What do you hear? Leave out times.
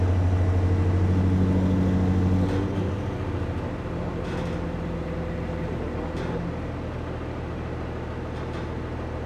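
A crane's diesel engine running with a steady low drone while it holds a lattice mast section on the hook.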